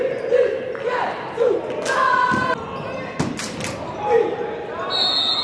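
Basketball bouncing on a hardwood gym floor, several sharp bounces in the middle, amid players' and spectators' voices.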